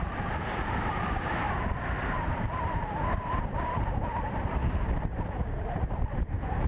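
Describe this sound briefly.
Wind rushing over a helmet-mounted action camera's microphone as an electric mountain bike descends a paved road at speed.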